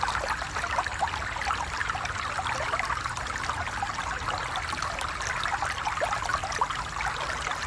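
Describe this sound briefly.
Running water flowing steadily, a light, hissing babble of many small splashes and bubbles with little deep rumble.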